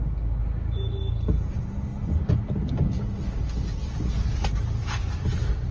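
Hyundai hatchback driving off, heard from inside the cabin: a steady low rumble of engine and road noise with a few light knocks.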